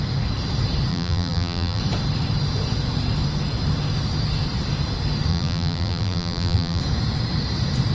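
Steady low hum with crickets chirring continuously in the background on a warm night.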